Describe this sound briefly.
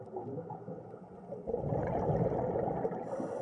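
Underwater recording of a diver breathing through a scuba regulator.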